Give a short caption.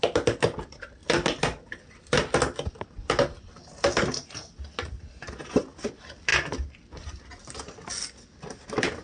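Cardboard box being opened by hand: irregular taps, knocks and scrapes of the box flaps and packaging.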